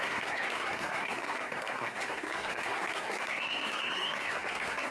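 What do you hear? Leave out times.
Audience applauding: a room full of people clapping steadily.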